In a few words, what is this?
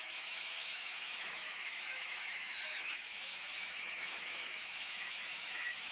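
angle grinder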